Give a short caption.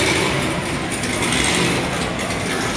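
Ambient noise of cars at a meet in a concrete parking garage: a steady mechanical rumble and hiss with a few swells.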